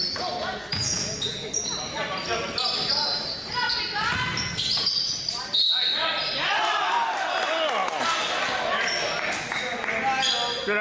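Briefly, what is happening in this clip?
A basketball bouncing on a hardwood gym floor among the shouts of players and spectators, echoing in a large gym.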